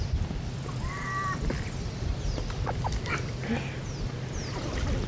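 Outdoor ambience on a lake: a steady low rumble, small birds chirping faintly, and one short squeaky honk-like tone about a second in.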